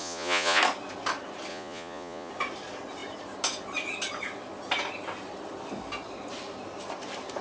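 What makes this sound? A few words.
sandpaper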